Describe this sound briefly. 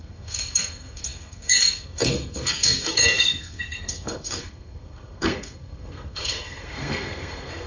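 Metal chain rattling and clinking as a chain hoist and lifting chain are handled to rig and raise a steel plate, with scraping and knocks.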